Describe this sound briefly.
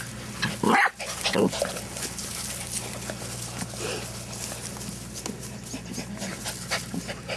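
Dachshund puppies playing.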